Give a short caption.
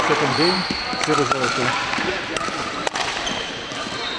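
Reverberant indoor sports-hall din: many voices talking indistinctly, with scattered sharp pops of pickleball paddles striking plastic balls on the surrounding courts.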